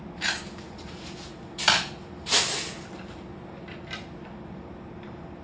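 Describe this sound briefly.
A desktop computer case being handled and worked on with a screwdriver: a few scattered clicks and knocks of its parts.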